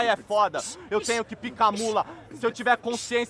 Av. Paulista, São Paulo - MCs Battle in Sao Paulo (Batalha Racional)
Batalha Racional on Avenida Paulista each Friday.
Recorded on 16th of March 2018.
With: Camoes, Koka, 247, Bone, Igao, Coiote, Skol, Neguinao, Kevao, Segunda Vida, Viñao Boladao, Luizinho, Danone, Fume...
Recorded by a MS Setup Schoeps CCM41+CCM8 on a cinela suspension/windscreen.
Recorder Sound Devices 633
São Paulo - SP, Brazil, 16 March